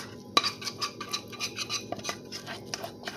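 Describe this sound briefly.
A spoon scraping and knocking against pans in irregular clacks as cooked rice is spooned from one pan into another.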